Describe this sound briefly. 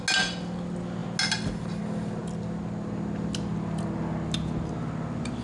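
Metal cutlery clinking against a plate as food is cut and eaten.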